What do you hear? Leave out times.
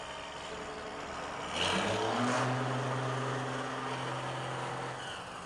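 A 1993 Dodge pickup's Cummins turbo-diesel inline-six with a straight-pipe exhaust, heard from inside the cab in a road tunnel.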